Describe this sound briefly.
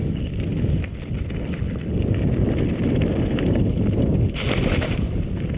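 Mountain bike rumbling and rattling over a dirt singletrack descent, a dense, uneven low noise throughout.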